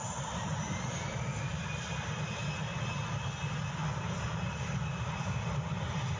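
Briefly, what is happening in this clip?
Jet engines of an Airbus A320-214 airliner (CFM56-5B turbofans) running loudly as the aircraft rolls along the runway.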